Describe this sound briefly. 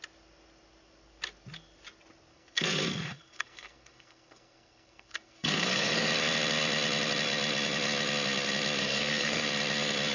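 Bergen Industrial Twin engine of a radio-controlled helicopter being pull-started.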